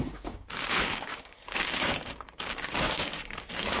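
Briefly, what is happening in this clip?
Packing being handled.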